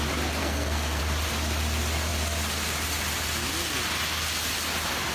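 Storm wind and rain rushing as a whirlwind passes over, with a steady low rumble underneath that eases near the end.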